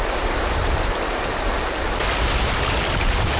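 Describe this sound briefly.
Mountain river rushing over stones, a steady wash of water noise.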